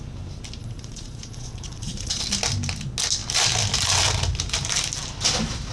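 A foil baseball card pack wrapper being torn open and crinkled by hand. The crackling comes in a run of bursts, loudest about halfway through, then dies down as the cards come out.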